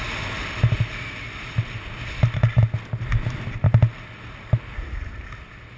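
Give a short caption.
Skis sliding and scraping over packed snow, with wind buffeting an action camera's microphone in low rumbling thumps.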